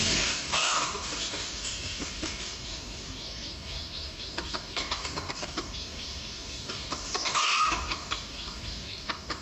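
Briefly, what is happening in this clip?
Junglefowl clucking.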